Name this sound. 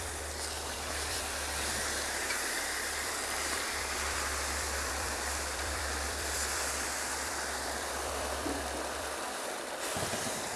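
frying tortillas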